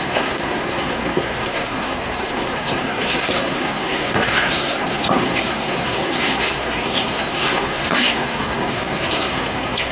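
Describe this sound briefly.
A thin stream of tap water running and splattering onto a large sardine and a wooden cutting board as the fish is rinsed and handled, with a handful of short, sharp splashes or knocks now and then.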